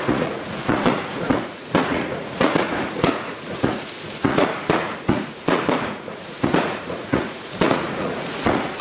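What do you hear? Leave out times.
Black Widow 75-shot firework cake firing in rapid succession.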